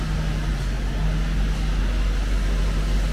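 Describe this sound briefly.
City street ambience: steady traffic noise over a constant deep rumble.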